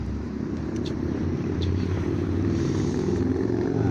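Harley-Davidson Night Rod's V-twin engine running as the motorcycle and sidecar approach, growing gradually louder.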